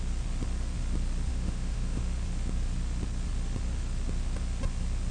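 Steady low electrical hum with an even hiss above it, and a single light click about four and a half seconds in.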